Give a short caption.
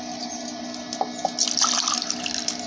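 Water poured by the cupful into a large aluminium cooking pot that already holds water.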